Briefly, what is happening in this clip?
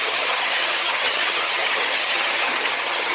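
Steady hiss of running water.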